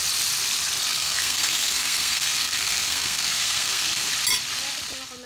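Chicken pieces frying in hot oil in a steel wok, sizzling steadily. A sharp click about four and a half seconds in, and the sizzle cuts off near the end.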